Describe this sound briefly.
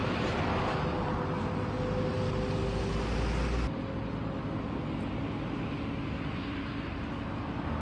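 City street traffic noise: a steady bed of engine and road noise, with vehicles passing in a few slow swells.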